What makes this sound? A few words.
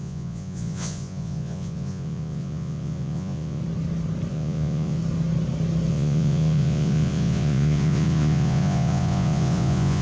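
vehicle engine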